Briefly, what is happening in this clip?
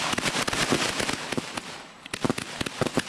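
Fireworks firing from the ground.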